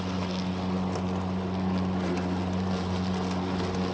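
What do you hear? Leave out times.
Makita 40V XGT cordless lawn mower running, its motor and spinning blade giving a steady hum as it is pushed through grass, cutting.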